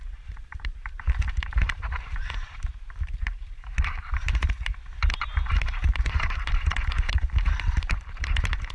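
Mountain bike rolling fast down a dirt trail: tyres hissing over the dirt, with many quick rattling clicks from the bike jolting over bumps, and a heavy wind rumble on the microphone. It gets busier and louder about one and a half seconds in, and again about halfway through.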